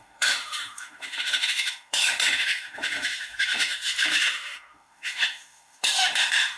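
Metal spoon scraping and clinking against a metal wok while stirring melting ghee, in several bouts of strokes with short breaks.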